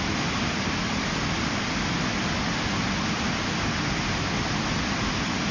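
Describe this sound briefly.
Running Eagle Falls' waterfall rushing steadily: a constant, even wash of falling water with no breaks.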